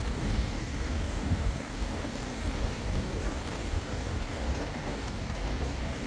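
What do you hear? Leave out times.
Rain falling on wet stone paving, a steady hiss, over a low, unsteady rumble, with a couple of sharp clicks.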